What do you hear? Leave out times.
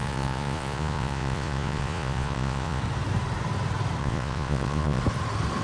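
Motorbike engine running at a steady cruising speed, heard from the rider's seat as a constant low rumble with road noise. A faint whine drifts slowly up and down in pitch, and there are a couple of light knocks.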